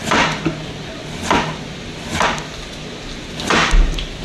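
Chef's knife slicing through a cucumber and knocking on a wooden chopping board, one sharp knock per cut, about five slow, unevenly spaced cuts with a quick pair near the end.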